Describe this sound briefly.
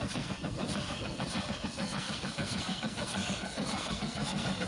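A railway carriage running along the line.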